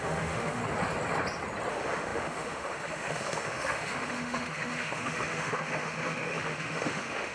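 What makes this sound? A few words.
excavator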